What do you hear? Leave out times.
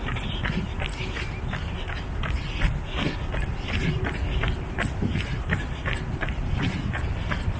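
A runner's quick, even footfalls on a concrete path, with the runner's breathing close to the microphone.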